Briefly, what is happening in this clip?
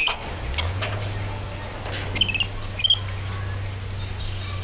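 Spider monkeys calling.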